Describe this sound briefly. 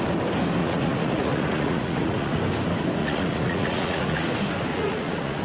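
Freight train cars (tank cars, covered hoppers and boxcars) rolling past close by: a steady clatter of steel wheels on the rails.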